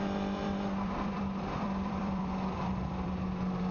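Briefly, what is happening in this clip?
Racing car's engine heard from inside the cockpit at race pace: held at steady high revs.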